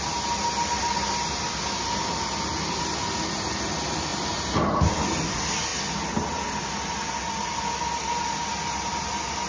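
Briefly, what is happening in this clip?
Carpet-cleaning extraction wand spraying rinse and sucking it back up as it is pulled across the carpet.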